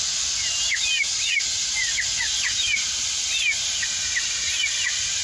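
Young layer chickens peeping, a scatter of short, quick chirps over a steady faint hiss.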